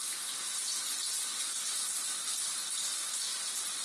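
Kitchen tap running steadily into a stainless-steel sink, with small irregular splashes as a cat scoops water from the stream with its paw.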